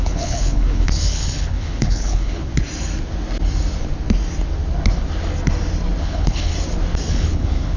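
Stylus nib tapping and sliding on an iPad's glass screen while drawing. Sharp ticks come at irregular intervals, about once a second as the tip touches down, with soft scratchy strokes between them.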